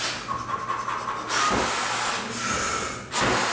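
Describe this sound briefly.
A man groaning and panting with effort as he strains to pull his stuck hand free.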